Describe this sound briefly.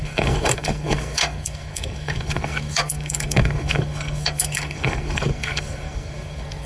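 Adjustable wrench clicking and clinking on the metal fitting of a 7.3 IDI diesel fuel injector, re-set and turned again in short strokes because the slightly bent part binds on the threads as it is tightened down. A steady low hum runs underneath.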